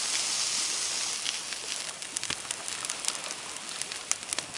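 Frying pan sizzling over a campfire: a loud hiss that starts suddenly and dies down over about two seconds, with scattered crackles and pops from the fire.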